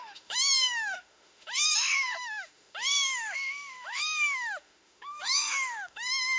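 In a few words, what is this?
kitten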